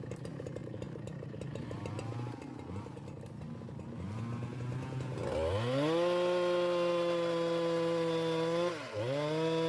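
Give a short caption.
Husqvarna 395XP two-stroke chainsaw running at low revs.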